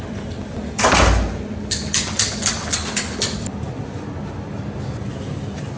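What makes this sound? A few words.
door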